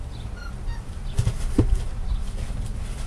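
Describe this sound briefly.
Rustling and scuffling as a black Labrador puppy mouths and paws at a hand.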